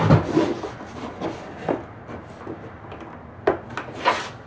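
Hands fumbling a charger cable and plug against a fabric bag and plastic body panels: irregular rubbing and scraping, with a couple of louder scrapes near the end.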